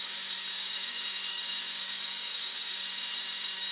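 Corded electric drill running steadily at full speed with a steady motor whine. It spins a small oak wheel mounted on a dowel while 220-grit sandpaper is held against the wheel's edge.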